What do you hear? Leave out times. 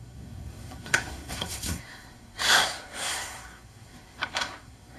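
Small clicks from markers being handled and uncapped on a wooden desk.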